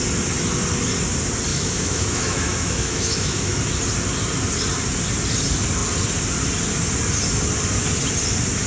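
Insects droning steadily in a constant high pitch over a low rumble from a diesel locomotive approaching slowly.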